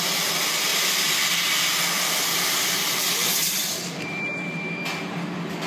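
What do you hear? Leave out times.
CNC laser cutter cutting stainless steel.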